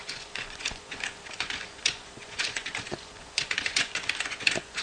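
Computer keyboard keys clicking as text is typed: faint, irregular keystrokes, coming in quicker runs in the second half.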